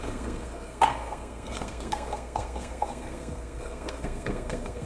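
Spoon stirring and scraping a pan of peanuts, melted sugar and condensed milk as it bubbles on the stove, with a sharp knock of the spoon about a second in and another near the end.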